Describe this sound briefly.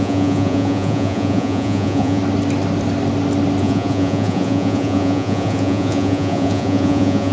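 Reef aquarium equipment running: a steady electric hum from the water pumps under a constant rush of moving, splashing water.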